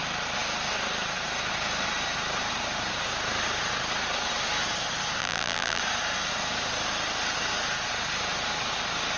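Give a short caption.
Eurocopter EC135 helicopter running on the ground: a steady turbine whine with high thin tones over the noise of the turning main rotor and fenestron tail rotor.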